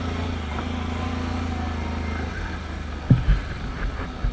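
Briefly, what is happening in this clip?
Can-Am Outlander ATV engine running under way, revving up and down as it crosses mud and dirt.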